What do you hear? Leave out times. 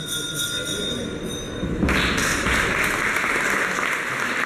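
A church crowd's background noise.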